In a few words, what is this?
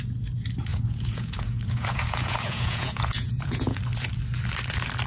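plastic packaging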